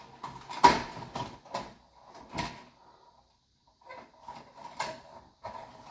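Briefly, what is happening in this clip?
Sheet-metal ballast cover of a fluorescent ceiling fixture being handled and snapped into place.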